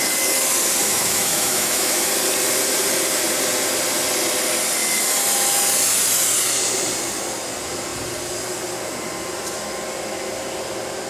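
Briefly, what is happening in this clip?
Okuma Cadet LNC-8C CNC lathe powered up and running.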